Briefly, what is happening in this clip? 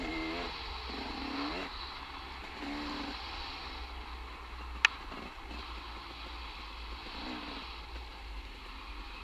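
Dirt bike engine revving up and down as it is ridden along a trail, the pitch climbing and dropping again and again, over a steady rush of wind and tyre noise.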